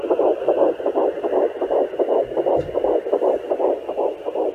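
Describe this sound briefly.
Fetal heartbeat through the speaker of a Sonoline B pocket fetal Doppler, a fast, even pulsing at about 140 beats a minute. A couple of short knocks come from the probe being handled.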